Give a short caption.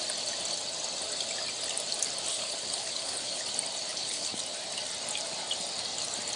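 Aquarium hang-on-back filter's outflow trickling and splashing steadily into the tank water.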